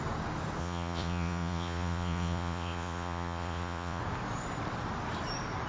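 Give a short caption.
Outdoor park ambience: a steady wash of distant background noise with scattered short bird chirps and calls.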